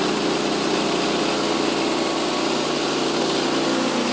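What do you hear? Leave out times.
Wood-Mizer LX55 band sawmill running loudly, its engine and band blade going.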